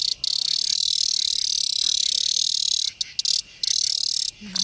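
Cicada giving its loud, harsh distress buzz while held in a hand, broken by a few brief pauses, several of them about three seconds in.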